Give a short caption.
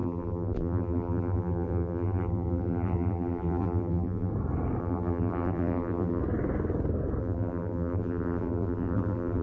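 Steady, loud, low rumbling noise with no clear rhythm, plus a faint steady hum underneath.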